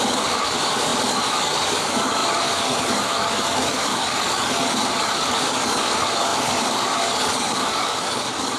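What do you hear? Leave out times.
G scale model freight train running past on garden railway track.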